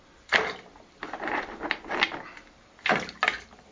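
Loose stones clacking and scraping against each other and a plastic bucket as they are picked over by hand, in four or five short spells of clatter.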